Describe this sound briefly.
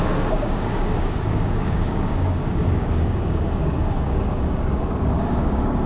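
Toyota Supra JZA80's straight-six engine heard inside the cabin under hard acceleration on track, the revs climbing through the gears.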